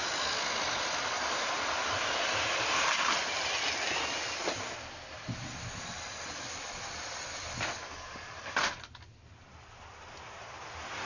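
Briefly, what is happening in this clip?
00 gauge model trains running on sectional track: a steady whirr of small electric motors and wheels rolling on the rails.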